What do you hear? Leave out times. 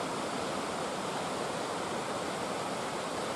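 A tall mountain waterfall's water falling and rushing steadily, an even, unbroken noise.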